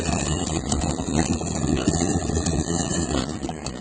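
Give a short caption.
Consumer ground fountain firework spraying sparks.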